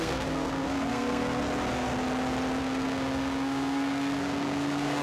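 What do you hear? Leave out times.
BMW E46 320i race car's straight-six engine at full load, heard from inside the car, its pitch climbing steadily through each gear and dropping back at several gear changes. Loud throughout.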